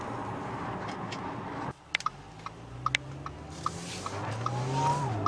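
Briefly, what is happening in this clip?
Supercharged V6 of an Audi S4 with a short ram intake, heard from inside the cabin while driving.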